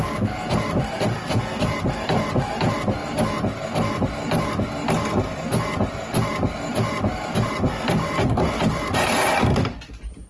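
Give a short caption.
Home printer printing a sheet of labels.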